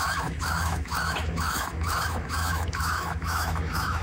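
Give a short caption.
A capuchin monkey sucking milk from a baby bottle's nipple.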